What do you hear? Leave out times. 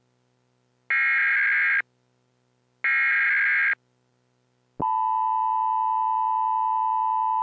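Mock Emergency Alert System alert tones.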